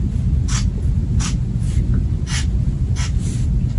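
Felt-tip Sharpie marker scratching across paper in short strokes, about six of them, roughly one every 0.7 seconds, drawing the veins of a leaf. Faint, over a low room hum.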